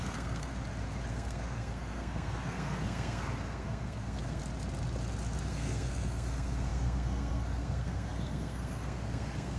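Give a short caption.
A moving vehicle heard from inside its cabin: steady engine hum and road noise, with surrounding traffic.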